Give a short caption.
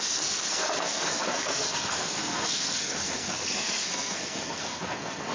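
FS Gr.981 rack steam locomotive venting steam in a loud, steady hiss from its open cylinder drain cocks as it gets under way.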